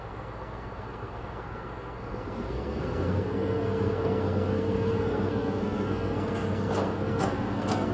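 Excavator's diesel engine running steadily, then rising in level about two and a half seconds in with a steady whine as the machine starts working. A few sharp knocks come near the end.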